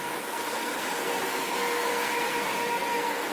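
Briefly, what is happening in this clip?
Ceiling-mounted tunnel jet ventilation fans running, a steady whirring rush with a constant hum-like tone in it, heard from inside a car in slow traffic.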